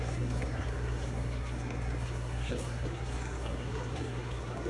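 Aquarium filter return water splashing and trickling steadily into the fish tank, over a low steady hum.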